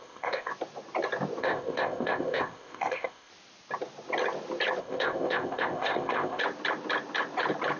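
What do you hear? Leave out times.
Brother sewing machine stitching a blind hem stitch along a trouser hem.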